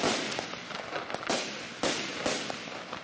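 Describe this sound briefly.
Estalella 'Anaconda' firework cake (batería) firing. It opens with a dense, continuous run of shots.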